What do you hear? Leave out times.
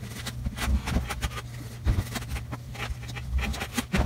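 Light scraping and scattered small clicks and taps as a gloved hand works a thin tool along soft insulation board, over a faint steady low hum. It is the sound of grooves being cut or scored for a heating element.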